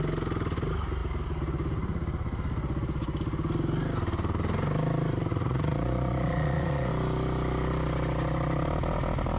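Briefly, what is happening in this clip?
KTM 525 XC quad's single-cylinder four-stroke engine running under load off-road, revving up and down with the throttle.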